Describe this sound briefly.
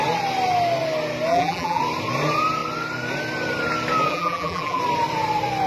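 Fire engine siren wailing.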